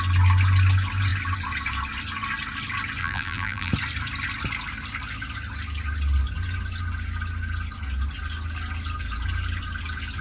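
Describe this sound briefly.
Aquarium filter return splashing and trickling steadily into a turtle tank.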